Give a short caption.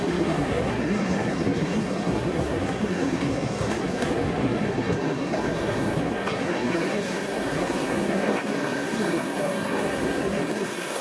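Freight train tank cars rolling across a steel trestle: a steady noise of steel wheels on rail, with a thin high wheel squeal coming and going.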